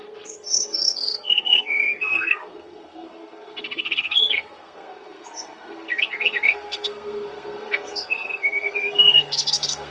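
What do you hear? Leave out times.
Brown-chested jungle flycatcher singing: about five short phrases of quick whistled notes, some sliding up high, with pauses between them, over a faint steady hum.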